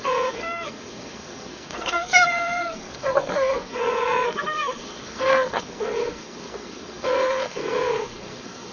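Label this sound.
cat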